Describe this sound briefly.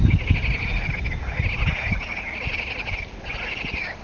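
A chorus of frogs calling from the lake.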